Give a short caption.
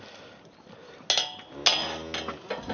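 Galvanised steel cattle crush rattling and clanging as a weanling calf is held in it.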